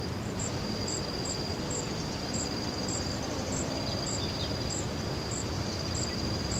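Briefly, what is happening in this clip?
Insects chirring: a high, steady trill in long repeated phrases broken by short pauses, with a fainter, higher ticking keeping an even beat alongside.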